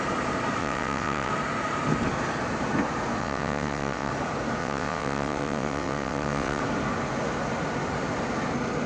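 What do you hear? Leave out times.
Steady road and tyre noise of a car driving at highway speed, heard from inside the cabin, with a few short thumps.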